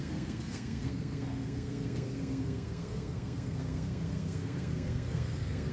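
Steady low rumble of nearby motor traffic, with a couple of faint brief clicks.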